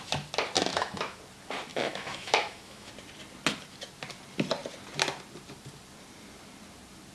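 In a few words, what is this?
knife and plate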